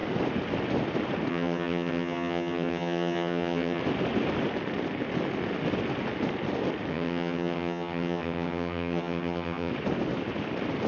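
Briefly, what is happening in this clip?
Steady wind rush buffeting the microphone over the drone of a Harley-Davidson cruiser and its tyres at highway speed.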